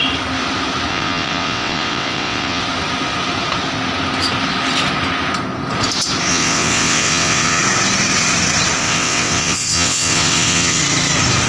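Steady mechanical running noise, like a small motor or blower, with a brief high-pitched squeak just after the start.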